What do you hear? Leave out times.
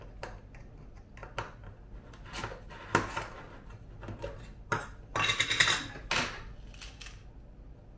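Metal clinks, taps and scrapes from handling a tin of calcium carbide and its lid with a wire opener.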